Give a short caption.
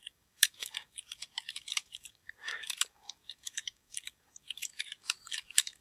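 Typing on a computer keyboard: faint, irregular key clicks in quick runs with short pauses.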